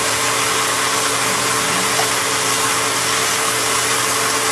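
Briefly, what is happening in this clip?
Armadillo meat sizzling in a hot frying pan, a steady hiss with a low steady hum underneath.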